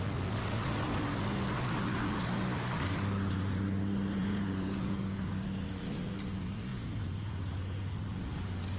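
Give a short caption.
Honda petrol walk-behind lawn mower running steadily while cutting grass. The cutting noise swells and fades several times as the mower is pushed back and forth.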